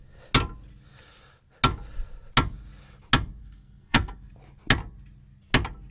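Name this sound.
hammer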